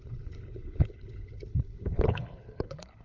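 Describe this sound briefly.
Water gurgling and splashing around the camera.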